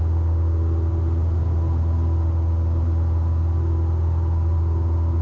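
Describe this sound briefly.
Single-engine light airplane's piston engine and propeller, heard from inside the cockpit, running steadily at full power through the takeoff roll and climb-out.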